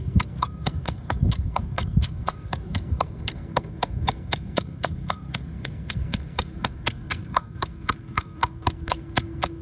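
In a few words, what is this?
knocking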